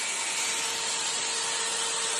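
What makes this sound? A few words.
angle grinder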